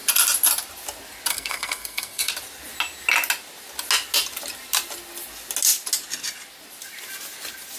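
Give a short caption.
Hookah parts being handled and set in place: an irregular string of sharp clicks and clinks of metal and hard plastic parts knocking against each other and the acrylic base.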